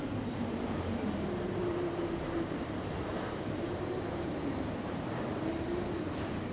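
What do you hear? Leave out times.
Steady foundry machinery din as overhead cranes carry and tilt ladles of molten iron for pouring.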